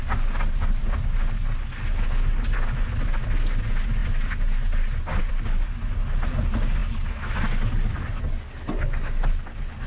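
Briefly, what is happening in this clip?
Wind rumbling and buffeting on the microphone of a mountain bike riding a rough trail, with frequent short rattles and knocks from the bike over the ground.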